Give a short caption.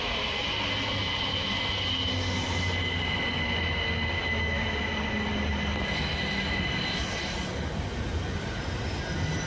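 Southern Class 377 Electrostar electric multiple unit running into the platform.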